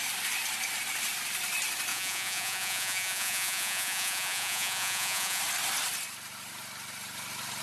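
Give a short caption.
Small single-cylinder petrol engine of a walk-behind mini rice reaper running steadily.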